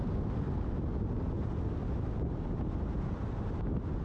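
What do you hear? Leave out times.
Steady rush of wind and tyre noise from a car driving at road speed, with wind buffeting the microphone.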